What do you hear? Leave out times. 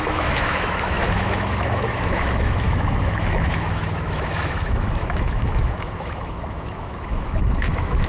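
Wind buffeting the microphone over water lapping on a rocky shore, with scattered small clicks and knocks from handling the fish and gear.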